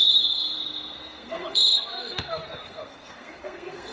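Referee's whistle blown twice, a longer shrill blast at the start and a short one a little under two seconds in, signalling half-time. A single sharp knock follows about half a second later.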